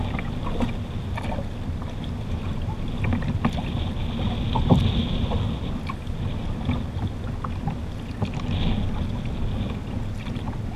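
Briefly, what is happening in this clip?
Water sloshing and lapping along the hull of a kayak being paddled on a river.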